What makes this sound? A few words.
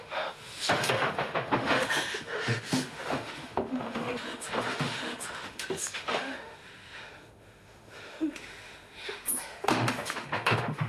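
knocking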